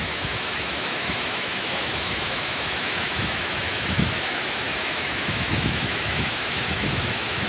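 Waterfalls pouring down a rock face into a pool, a steady rush of water with a constant high hiss over it.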